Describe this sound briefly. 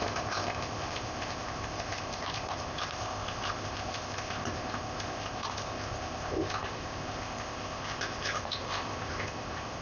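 A small dog chewing a crunchy cookie, with short crunches coming irregularly and pausing in between.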